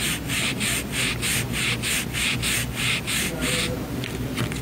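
Cheesecloth pad soaked in MEK rubbed back and forth over an inorganic zinc ethyl silicate primer on a sample plate: a soft, faint scrubbing with each stroke, about four strokes a second, as the coating's cure is checked by solvent rub (ASTM D4752). The rubbing stops about four seconds in, followed by a few light ticks.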